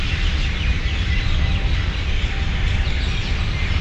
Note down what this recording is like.
06:30 Film and Television Institute, Pune, India - back garden ambience, operating artist: Sukanta Majumdar